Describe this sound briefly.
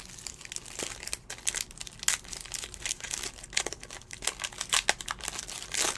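Foil trading-card pack wrappers crinkling and tearing as packs of basketball cards are ripped open and handled, an irregular crackle throughout.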